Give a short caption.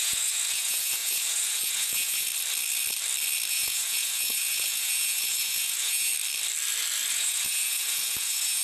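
Angle grinder with an abrasive disc grinding a rusty steel scissor blade, throwing sparks.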